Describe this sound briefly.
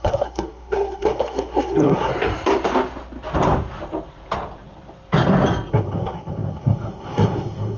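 Kitchen dishes and utensils being handled: irregular knocks, clinks and short scrapes.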